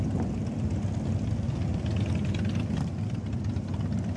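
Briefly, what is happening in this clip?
A steady stream of heavy cruiser and touring motorcycles riding slowly past, their engines giving a continuous deep, low sound that overlaps from one bike to the next.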